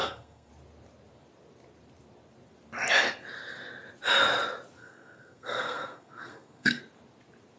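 A man breathing heavily, with four or five separate audible breaths or gasps, and a short sharp click just before the end.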